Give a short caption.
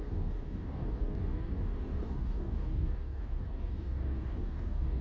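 Steady low rumble of engine and tyre noise inside a moving car's cabin, with a faint engine hum over it.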